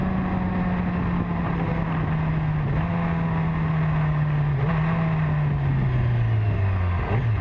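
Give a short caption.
Motorcycle engine under way.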